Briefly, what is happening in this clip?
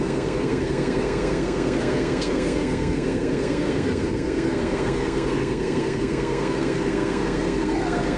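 A steady engine drone that hums without change.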